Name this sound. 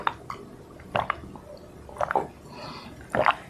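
swallowing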